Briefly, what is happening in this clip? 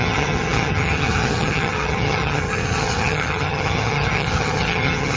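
Backpack brush cutter's small petrol engine running at working speed as its blade cuts grass, the engine note wavering slightly up and down.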